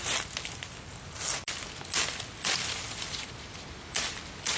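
Light rustling of dry forest vegetation with four short, sharp crackles: two about two seconds in and two more near the end.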